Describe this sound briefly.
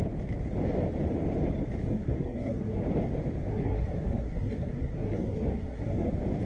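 Skateboard wheels rolling over a brick-paver walkway, making a steady rough rumble, with wind buffeting the microphone.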